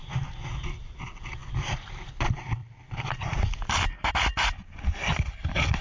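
Handling noise as a wooden trap stake and a muskrat trap are pulled and worked beside a canoe: irregular knocks and scrapes, densest about three and a half seconds in.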